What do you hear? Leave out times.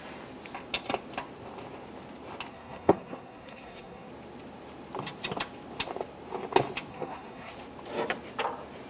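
Scattered light clicks and ticks of bolts being handled and started by hand, with a few sharper ticks among them.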